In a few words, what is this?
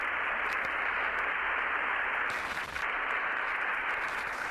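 applause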